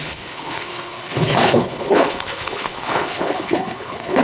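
Scattered soft knocks and rustles of someone moving about and handling things in a small room, with a louder cluster of knocks near the end.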